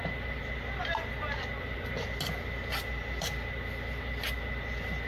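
Metal spoon stirring a soft mash in a stainless steel bowl, clicking against the bowl about six times at uneven intervals, sharpest about half a second in. A steady faint hum runs underneath.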